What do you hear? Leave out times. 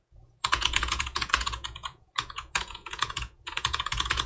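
Typing on a computer keyboard: a few scattered key clicks.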